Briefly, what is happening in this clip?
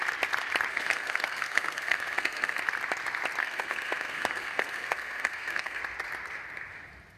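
Audience applauding.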